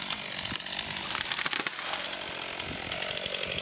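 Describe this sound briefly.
A chainsaw revs briefly and cuts off.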